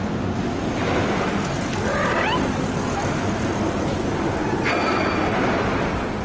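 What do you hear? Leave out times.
Steady construction-work and street noise in the background.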